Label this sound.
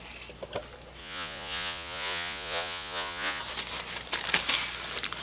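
plastic packaging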